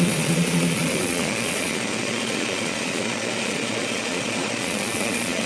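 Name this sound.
blender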